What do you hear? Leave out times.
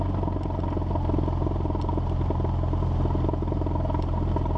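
Cessna 172's piston engine and propeller running at low taxi power: a steady low drone.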